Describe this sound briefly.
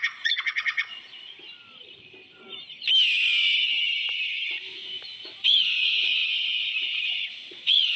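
Birds calling in the trees.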